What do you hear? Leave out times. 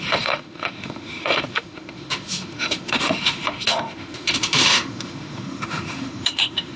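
Shop merchandise being handled: a string of light clicks, taps, rubs and small clinks as packaged cutlery, a wooden board and crockery are picked up and moved, over a steady low hum.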